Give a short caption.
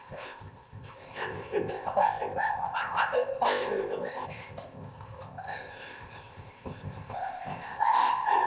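People laughing hard, in bursts and snickers, with some words mixed in.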